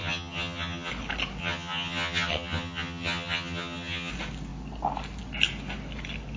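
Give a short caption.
Eating fried seafood: a run of crunchy bites and chewing.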